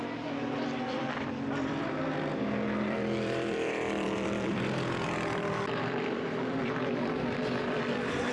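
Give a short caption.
Several Super GT race cars running through a sequence of bends. Their engine notes overlap, rising and falling as the cars lift off and accelerate.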